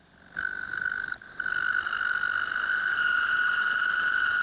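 Milling machine cutter cutting aluminum, with a steady high-pitched singing tone and overtones. It starts about half a second in and drops out briefly near one and a half seconds.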